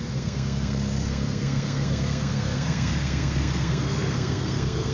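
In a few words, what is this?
background noise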